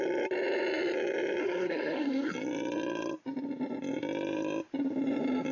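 A loud, drawn-out animal call held at a steady pitch, broken by two brief gaps about three and a half and five seconds in.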